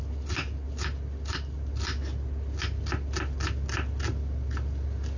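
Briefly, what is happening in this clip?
Kitchen knife slicing garlic cloves and shallots on a wooden chopping board.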